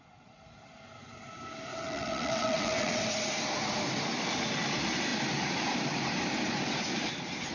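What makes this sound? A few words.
freight train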